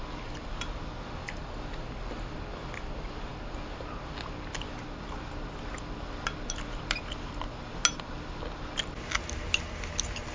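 Eating sounds: light clicks of a utensil against a small ceramic bowl, scattered and coming more often in the second half, with faint chewing.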